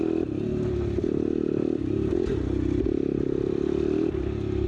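Pit bike engine running as the bike is ridden along a rough dirt track, its pitch rising and falling with the throttle every second or so.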